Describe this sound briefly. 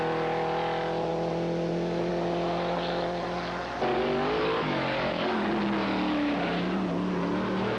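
Race car engine running hard up a hillclimb course.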